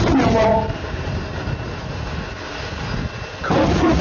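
Jet engines of a taxiing twin-engine airliner, a steady rushing drone. A voice is heard briefly at the start and again near the end.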